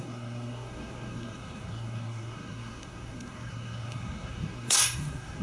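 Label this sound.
air pistol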